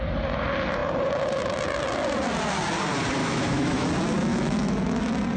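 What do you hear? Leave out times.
Jet aircraft flying past.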